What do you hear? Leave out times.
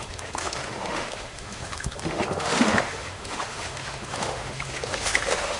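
Running water gurgling and splashing continuously.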